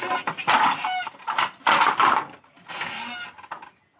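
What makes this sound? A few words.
chicken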